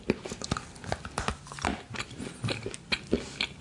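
Close-miked chewing of chocolate, with irregular crisp mouth clicks, about two or three a second.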